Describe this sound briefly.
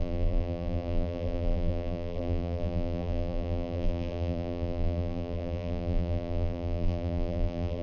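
Steady cabin noise inside a Boeing 787-8 airliner in flight on descent: a low rumble of airflow and engines with a constant hum tone.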